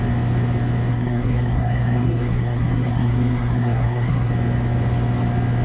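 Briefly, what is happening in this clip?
Steady low background hum with a few faint steady higher tones over it, unchanging throughout, of the kind made by mains-powered equipment or ventilation.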